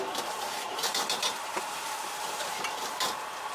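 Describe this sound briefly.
Diced carrots, peas and corn sizzling steadily in a wok while a metal ladle and spatula stir and scrape.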